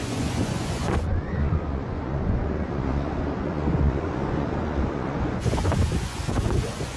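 Hurricane wind rushing and buffeting the phone microphone in a loud, continuous low rumble, with heavy surf breaking behind it.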